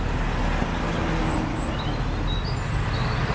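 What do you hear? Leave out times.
Engines of old cars running and moving about, a continuous rumble, with a few faint high chirps here and there.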